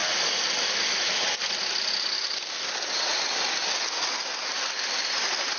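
Live steam locomotive and its freight cars running past close by, a steady rushing clatter of steam exhaust and wheels rolling on the rails.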